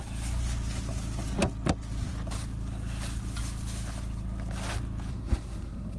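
Car engine idling steadily. Over it come sharp knocks from a plastic cooler's lid being shut and handled, two close together about one and a half seconds in and another near the end.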